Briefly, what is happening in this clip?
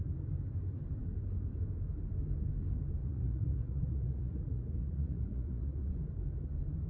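Steady road and engine rumble of a car driving along, heard from inside the cabin.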